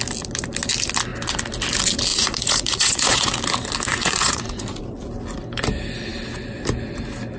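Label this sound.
card pack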